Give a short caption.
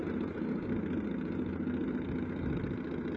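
Big-block engine of a huge custom motorcycle running steadily, with only small shifts in its note.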